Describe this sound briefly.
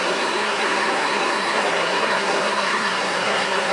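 John Deere 310SL backhoe-loader's diesel engine running steadily with a constant hum while its hydraulics swing the backhoe boom to the left.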